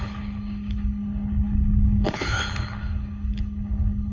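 A Cimarron Pistoleer single-action revolver in .45 Colt fires one shot about two seconds in, followed by a metallic ringing. The ring of a shot fired just before is still fading at the start, and faint short clicks of the hammer being cocked come before and after the shot. A steady low hum runs underneath.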